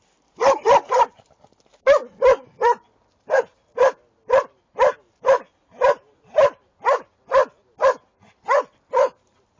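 A year-old Posavac hound (Posavski gonič) baying at a wild boar in training. A quick run of three barks comes about half a second in, then steady barks at about two a second.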